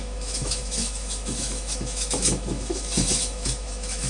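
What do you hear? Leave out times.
Hard plastic parts of an ear-muff headphone being handled.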